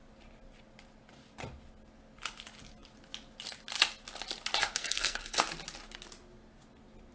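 Foil trading-card pack wrapper crinkling as it is torn open and handled, with a few light clicks of cards first and a dense crackling run from about three and a half to six and a half seconds in.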